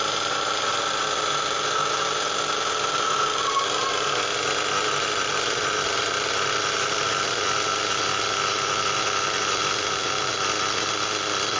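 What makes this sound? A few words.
nitro engine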